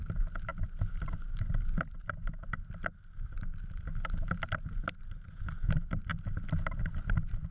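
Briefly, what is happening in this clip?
A drift trike riding over snow: heavy wind rumble on the microphone with a steady scraping whir from the wheels, broken by frequent rattles and knocks over bumps.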